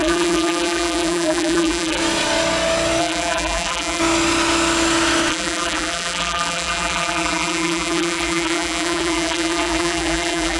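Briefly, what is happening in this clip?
Thunder Tiger Innovator MD 530 RC model helicopter in flight: its motor and rotors give a steady high whine that holds one pitch, with a slow swishing in the upper range that comes and goes as it moves about.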